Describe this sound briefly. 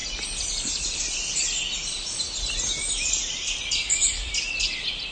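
Outdoor bird chorus: many small birds chirping and calling over one another in quick, high chirps.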